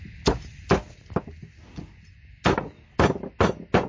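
Knife chopping on a cutting board: about nine sharp, uneven strikes, the hardest coming in a quick run in the second half.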